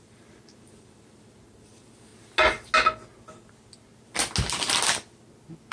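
A wooden spatula clacks twice as it is set down in a frying pan, then a plastic bag of shredded cheese crinkles as it is picked up and handled.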